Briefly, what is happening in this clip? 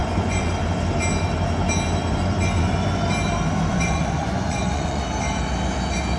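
Union Pacific diesel freight locomotives approaching along the track.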